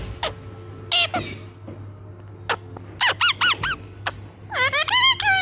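Indian ringneck parakeet giving short, high squeaky calls: a few sharp single chirps, then a quick run of rising-and-falling squeaks about three seconds in and a longer run near the end.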